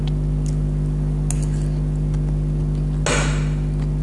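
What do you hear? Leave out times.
A fork clinking and scraping against plates of food in irregular strikes, about a dozen.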